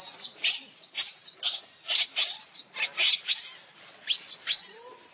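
Newborn pig-tailed macaque crying: repeated high-pitched shrieks, about two a second, many sliding down in pitch.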